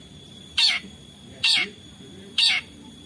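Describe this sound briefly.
Long-tailed shrike (cendet) giving its harsh 'toet toet' call, short sharp notes that each drop steeply in pitch.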